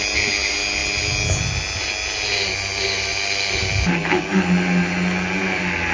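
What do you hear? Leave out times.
Handheld rotary tool running at high speed with a small abrasive wheel on a brass faucet valve body.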